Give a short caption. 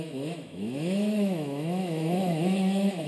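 Dirt bike engine ridden hard up a hill toward the listener, its revs climbing and dropping over and over as the rider works the throttle, and growing louder as it approaches.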